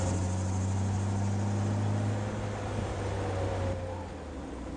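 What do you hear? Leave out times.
1964 Ford Thunderbird's V8 engine running as the car drives along, heard from inside the cabin over steady wind and road noise.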